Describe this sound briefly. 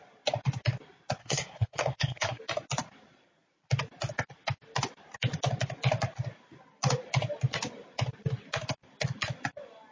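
Typing on a computer keyboard: quick runs of keystrokes.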